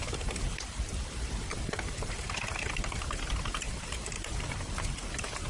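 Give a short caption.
A hand screwdriver driving small screws into a tape drive's eject bar assembly: scattered light clicks and scrapes of metal on metal.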